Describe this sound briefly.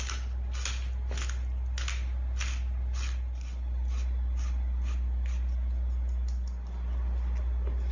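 A hand-twisted spice grinder grinding over a bowl.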